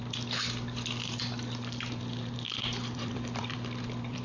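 Close-miked eating: biting and chewing crunchy battered deep-fried ribs, a scatter of small crisp crackles with the sharpest about two and a half seconds in.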